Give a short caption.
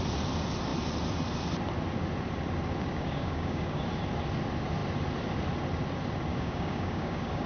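Fire engines' diesel engines running steadily at a fire scene, a constant low rumble.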